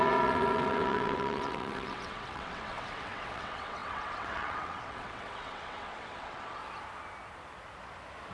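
A bell struck about once a second, several ringing tones sounding together and dying away about two seconds in. After that only a faint open-air hiss remains.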